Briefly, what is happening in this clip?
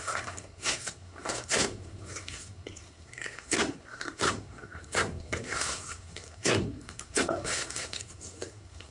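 Slime mixed with beads, sequins and glitter being kneaded, squeezed and stretched by hand: irregular sticky clicks and pops, some loud and sharp.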